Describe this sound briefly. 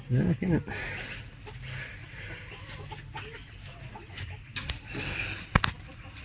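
Hand tools knocking and clinking against metal fittings and hoses in a car's engine bay as a hose and transmission-line fitting are undone, in scattered sharp knocks.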